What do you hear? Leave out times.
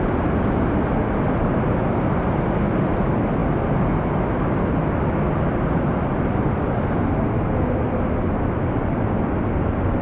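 Steady rush of wind over the microphone of a camera carried on a moving bicycle, an even noise with no tones in it.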